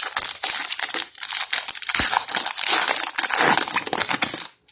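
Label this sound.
foil wrapper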